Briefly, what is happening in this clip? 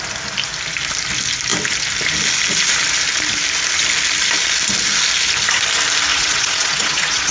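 Diced potatoes, carrots and bell pepper frying in oil in a pan: a steady sizzle full of small crackles and pops.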